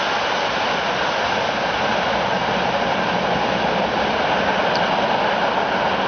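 Freight train of tank cars and gondola wagons rolling along the track: a steady, continuous noise of wheels on rails, with one faint click about four and a half seconds in.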